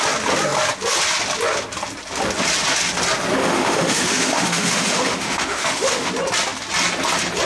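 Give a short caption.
Hungry dogs crowding in close and eating poured-out food, with chewing and crackly rustling and low throaty grumbles as they jostle over it.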